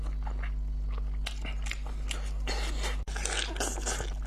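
Close-up wet smacking and chewing of sticky braised pork knuckle skin, with many short clicks of mouth and gloved fingers pulling at the gelatinous skin, densest in the middle. A steady low hum runs underneath.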